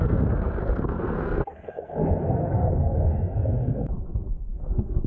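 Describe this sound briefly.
Muffled underwater sound in a swimming pool.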